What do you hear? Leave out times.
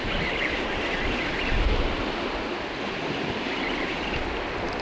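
Small waves lapping at the shore, with wind in the background.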